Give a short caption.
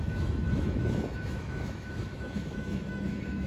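Freight train rolling past a grade crossing: a steady, loud rumble of railcar wheels on the rails. Above it, a steady high tone from the crossing's warning bell.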